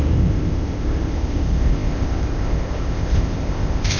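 Steady low electrical hum from an idle ATM and its booth equipment, with a short hiss about four seconds in.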